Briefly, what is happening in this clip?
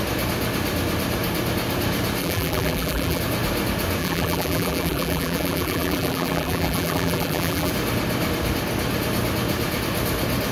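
Steady low mechanical drone with a constant rush of noise and an even hum underneath, unchanging throughout.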